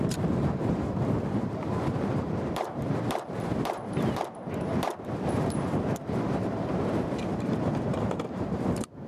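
A compensated 9mm pistol firing a quick string of about five 147-grain rounds, roughly half a second apart, through heavy wind noise on the microphone.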